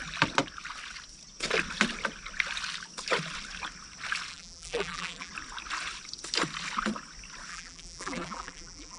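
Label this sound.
paddling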